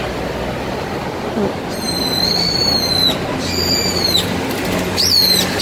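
A parent bird's high, whistled alarm calls, which are the parent crying out while its fledgling is handled. There is a long held note, then a shorter one, then two short rising-and-falling calls near the end.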